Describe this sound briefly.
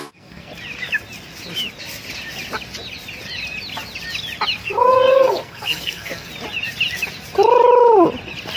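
Chicks peeping in a steady stream of short high chirps.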